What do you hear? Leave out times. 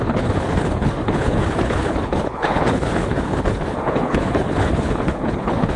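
Steady wind buffeting the microphone over the running noise of a moving passenger express train, heard from outside the side of a coach.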